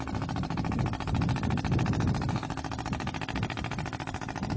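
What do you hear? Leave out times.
Engine of a wooden sand-laden river boat chugging in a rapid, even beat as it motors along.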